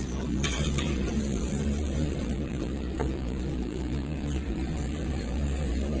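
Thick grits being stirred and lifted in a pot with a slotted spatula, with faint sizzling from sausage links frying in the pan beside it over a low steady hum.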